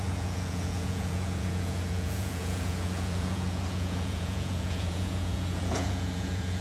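Heavy diesel engines of demolition plant and a departing lorry running steadily: an even, unchanging low drone, with one brief click about six seconds in.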